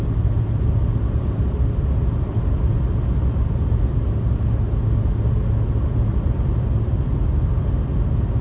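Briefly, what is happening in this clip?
Car cruising at highway speed, heard from inside the cabin: a steady low rumble of tyre, road and engine noise.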